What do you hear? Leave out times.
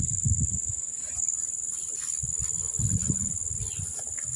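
A steady, high-pitched chorus of insects calling from the waterside vegetation. A few low rumbles and scattered clicks are heard over it.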